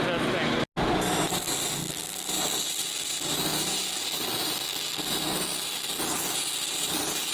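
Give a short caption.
Metal fabrication work in a run of short takes: power-tool cutting and grinding, and arc welding.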